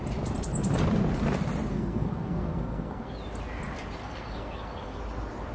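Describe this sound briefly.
Small garden birds giving scattered short, thin, high chirps over steady outdoor background noise.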